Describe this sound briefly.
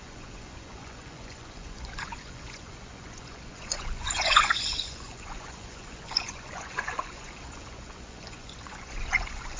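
Ocean surf on a sandy beach: a low steady wash.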